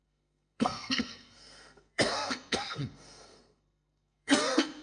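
A man coughing in three short fits about a second and a half apart, each of two or three coughs.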